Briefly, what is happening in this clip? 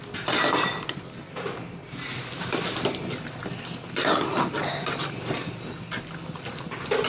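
A metal utensil clinking and knocking against a metal cooking pot of boiling soup as fish pieces are added and stirred in.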